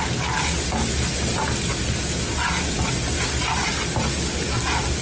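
Crushed garlic and coriander seed frying in oil in a nonstick frying pan, a steady sizzle, while a metal spoon stirs through it with short irregular scraping clicks against the pan.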